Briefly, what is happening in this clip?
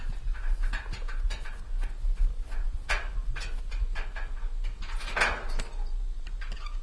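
Irregular small metallic clicks and rattles of a steel pasture gate's latch being worked by hand from horseback.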